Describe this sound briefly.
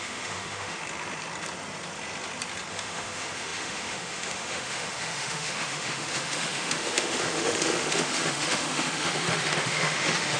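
OO gauge model trains running round the track: a steady whirr of small electric motors and wheels on the rails.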